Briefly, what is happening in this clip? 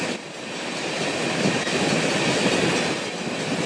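Freight train cars rolling steadily past at close range: a continuous rumble and clatter of steel wheels on the rails, dipping briefly in loudness a few times as the cars go by.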